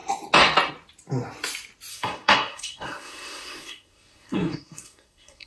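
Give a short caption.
Drinking glasses knocking down onto a hard kitchen countertop several times, with sips of milk between.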